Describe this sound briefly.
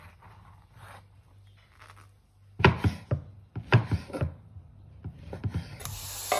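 Kitchen knife cutting through a nectarine on a wooden cutting board: soft slicing strokes.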